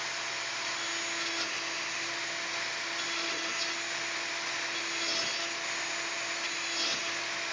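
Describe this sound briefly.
Festool plunge router switched on.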